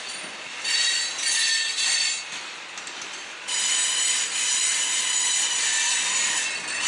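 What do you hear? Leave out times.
Freight train cars rolling past on steel wheels, with a constant rolling clatter and steady high-pitched wheel squeal in several tones.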